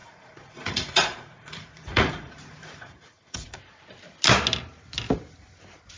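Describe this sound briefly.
Clanks and knocks from a red Itimat tabletop electric oven being loaded: its metal tray and hinged glass door rattling in about five separate knocks.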